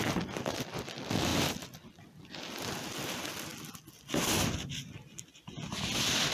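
Whiteboard marker drawn along a ruler on a whiteboard, ruling the lines of a square: several scraping strokes, each about a second long, with short pauses between them.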